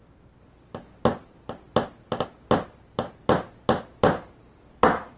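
Hammer tapping a steel punch to drive a worn S693ZZ bearing out of a small brushless quadcopter motor, a little at a time. About a dozen quick, uneven taps, each with a brief high metallic ping; the last ones are harder and ring longest.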